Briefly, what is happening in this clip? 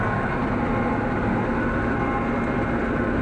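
Massey Ferguson 6150 tractor running steadily under load while pulling and driving a conventional hay baler, heard from inside the cab: an even engine drone with a few constant whining tones.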